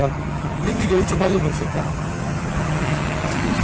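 A large road vehicle passing close by, its engine a steady low drone that grows to its loudest about three seconds in.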